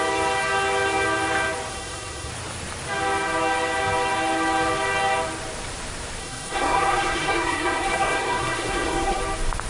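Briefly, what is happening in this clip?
Diesel locomotive air horn sounded for a grade crossing as the train approaches.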